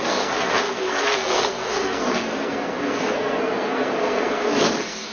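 V8 engines of NASCAR pickup race trucks racing past in a pack, their pitch sliding up and down as the trucks go by, getting quieter about five seconds in.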